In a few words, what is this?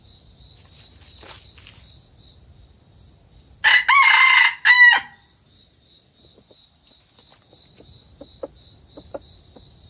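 rooster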